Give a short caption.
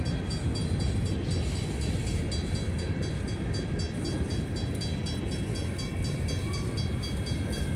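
Freight train of covered hopper cars rolling past: a steady rumble of steel wheels on the rails, with a fast, even clicking running through it.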